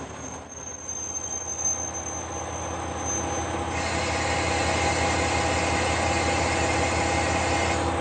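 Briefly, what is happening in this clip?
JR West KiHa 40 diesel railcar pulling in and stopping.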